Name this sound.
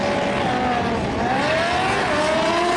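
motorcycle engine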